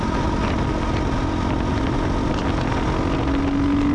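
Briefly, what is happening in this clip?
KTM 450 EXC Six Days' single-cylinder four-stroke engine running steadily under way, with wind noise on the microphone.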